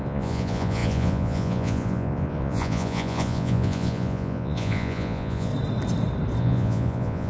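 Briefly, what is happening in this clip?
Scissors snipping purple craft paper.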